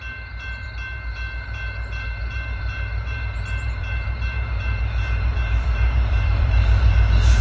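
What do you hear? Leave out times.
VIA Rail's Canadian passenger train approaching and passing.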